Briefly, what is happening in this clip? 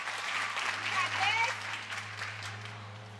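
Spectators clapping, with voices calling out among the claps.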